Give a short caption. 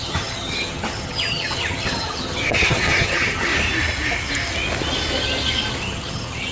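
Small birds chirping and calling in the background, a steady run of short rising and falling chirps.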